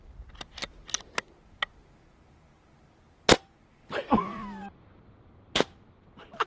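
Two air rifle shots about two seconds apart, each a single sharp crack, with fainter clicks before them and a run of short steps near the end.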